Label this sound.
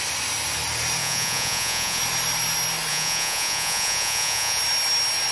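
power tool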